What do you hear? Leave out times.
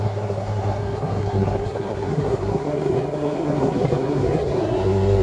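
Motor of a small aluminium boat running steadily under way, its engine note shifting slightly in pitch a couple of times.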